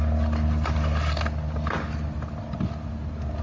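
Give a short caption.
A cardboard charger box and its packaging being handled on a rubber bench mat: scraping, crinkling and scattered knocks, with a steady low hum underneath.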